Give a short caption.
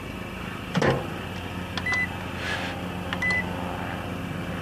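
Microwave oven keypad beeping four short times as it is set.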